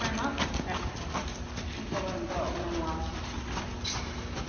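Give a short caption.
Hoofbeats of a ridden horse moving around a sand arena, a run of irregular soft strikes, with people talking at times over them.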